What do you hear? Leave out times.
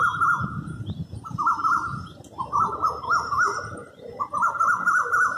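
A cuckoo screaming over and over.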